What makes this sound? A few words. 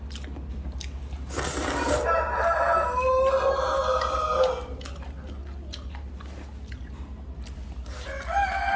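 rooster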